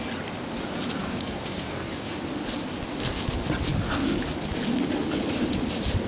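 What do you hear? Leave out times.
A rat terrier and a pit bull play-fighting, with low, wavering play growls and a few scuffling thumps, over a steady high-pitched hiss.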